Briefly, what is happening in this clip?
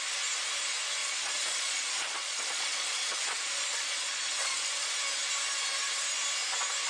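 Maktec MT362 plunge router running at speed and cutting into plywood: a steady high whine over the hiss of the bit in the wood.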